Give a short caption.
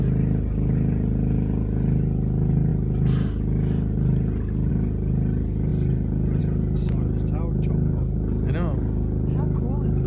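Boat's onboard generator running, a constant hum made of several steady low tones.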